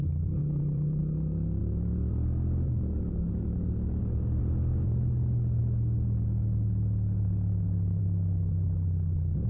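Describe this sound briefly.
Yamaha MT-07's 689 cc parallel-twin engine running under way, its pitch climbing as it accelerates and dropping sharply at each gear change.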